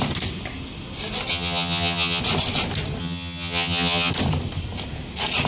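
Hand-held bare hacksaw blade sawing through a CPVC pipe: rapid short scraping strokes in several bursts, with brief pauses between them.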